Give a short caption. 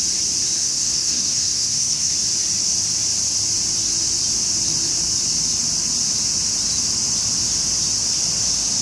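Steady, high-pitched insect chorus, a continuous shrill buzz without a break, with a few faint short chirps here and there.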